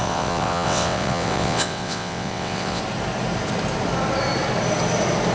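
Steady mechanical hum of a wine-goblet labeling machine's motors and conveyor running. One sharp ringing glass clink about one and a half seconds in.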